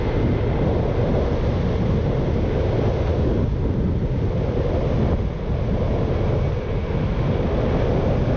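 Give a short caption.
Wind rushing over the microphone with a Kawasaki Ninja 400's parallel-twin engine running at road speed.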